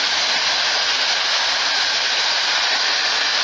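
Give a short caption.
Passenger train of long-distance coaches passing close by at speed.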